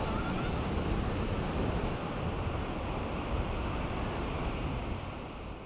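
Sea surf breaking and washing up the sand in the shallows, with wind buffeting the microphone. It fades out near the end.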